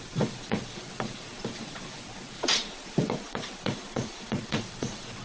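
Chalk tapping and scratching on a chalkboard as words are written: scattered light taps, a short scrape about two and a half seconds in, then a quick run of taps.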